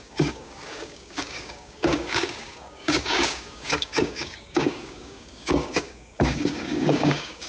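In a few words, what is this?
groundbait mixing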